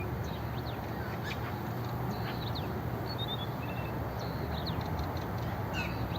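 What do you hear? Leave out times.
Small songbirds chirping and singing short, quick falling phrases, several times over, against a steady low background rumble.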